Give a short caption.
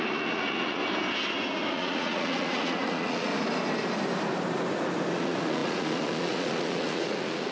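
Airbus A380-800 with four Engine Alliance GP7200 jet engines on final approach, loud and steady.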